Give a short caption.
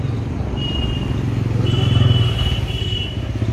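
Road traffic.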